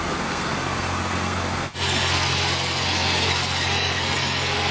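A large engine idling steadily, a constant low droning hum. The sound drops out for an instant about two seconds in, then the same hum carries on.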